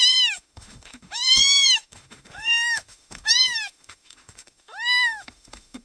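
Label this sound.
kitten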